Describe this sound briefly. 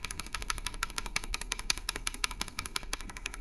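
Rapid, continuous typing on a mechanical keyboard fitted with lubed linear switches. Lubed Akko CS Rose Red switches are heard first.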